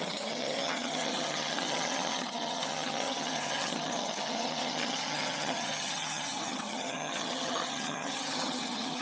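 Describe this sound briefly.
Petrol brush cutter with a metal cutting blade running hard while cutting grass.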